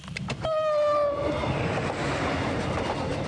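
A passenger train's horn sounds once for about a second, dropping slightly in pitch, then the train runs past with a steady rush of wheels on rail and a clatter of wheel clicks.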